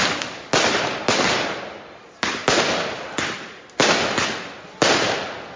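Aerial fireworks display: shells bursting in sharp bangs roughly once a second, with a few smaller pops between them. Each bang trails off in a fading rumble of echo over about a second.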